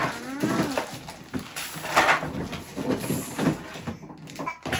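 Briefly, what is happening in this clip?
Toddlers babbling and calling out wordlessly, mixed with the rustle and knocks of a cardboard box and plastic toy parts being unpacked.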